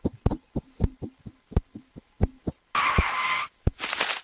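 A quick, even run of low thuds, about five a second. Near the middle it is broken by two short bursts of hissing noise, the first with a faint steady tone in it.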